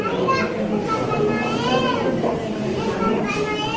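Children's high voices talking and calling out over the murmur of a crowded room.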